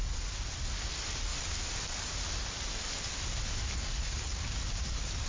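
Wind blowing through dry barley stalks: a steady rustling hiss over a low rumble of wind.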